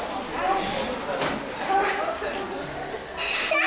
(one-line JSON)
{"title": "National amusement park, Ulaanbaatar, Mongolei - ape game", "date": "2013-06-01 15:02:00", "description": "a game in a hall where by shooting toy apes rise on coluums\nchildren's day, opening of the amusement parc", "latitude": "47.91", "longitude": "106.92", "altitude": "1292", "timezone": "Asia/Ulaanbaatar"}